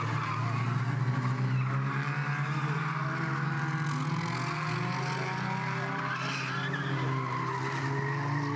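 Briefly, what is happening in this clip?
Engines of several small hatchback race cars running hard around a short oval, their pitches rising and falling as the drivers accelerate and lift off, overlapping continuously.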